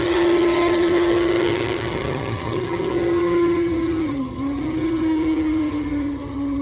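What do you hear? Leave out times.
Onboard sound of a Suzuki GSX-R sportbike's inline-four engine at high revs on track, with wind rushing past the microphone.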